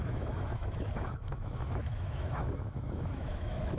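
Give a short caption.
Wind buffeting the microphone of a BMX racer's GoPro at race speed: a steady, loud low rumble.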